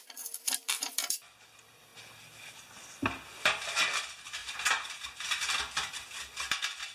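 Metal clinks as a small-engine carburetor body from a 5 hp Briggs & Stratton is handled in a metal drip pan, then, from about two and a half seconds in, the steady scratchy scrubbing of an old toothbrush cleaning the old gasket residue off its primer face.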